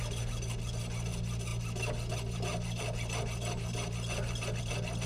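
Hand hacksaw cutting through a water heater's magnesium anode rod in quick, even back-and-forth strokes. The rod is seized and won't unscrew, so it is being cut in the middle to bend it and pull it out.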